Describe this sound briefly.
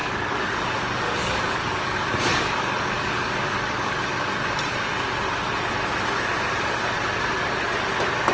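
Horizontal boring machine cutting a large steel workpiece, running with a steady mechanical hum.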